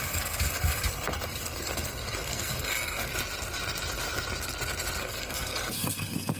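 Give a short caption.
Apricots and sugar simmering in a small saucepan, a steady bubbling hiss with the clicks and scrapes of a spoon stirring against the pan. After a cut it goes quieter, with a few knocks of a knife cutting French toast on a ceramic plate.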